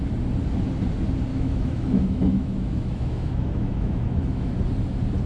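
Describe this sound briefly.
Electric commuter train running, heard from inside the driver's cab: a steady low rumble and hum of the running gear with occasional clicks from the wheels.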